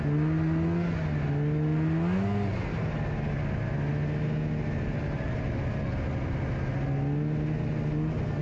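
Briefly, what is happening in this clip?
Polaris RMK EVO youth snowmobile engine running under throttle, its revs rising and falling again and again as the rider accelerates and eases off.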